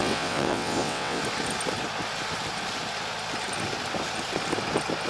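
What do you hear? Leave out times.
Diesel engine of a semi-crawler tractor running steadily as it drives off across a field, with a rear-mounted levee-building machine attached, and scattered clanks throughout.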